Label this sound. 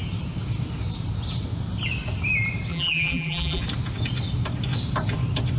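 ratchet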